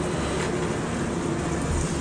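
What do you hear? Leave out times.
Steady low background rumble with a faint hiss, with no distinct event.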